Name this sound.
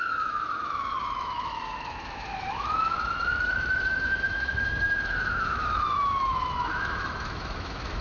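siren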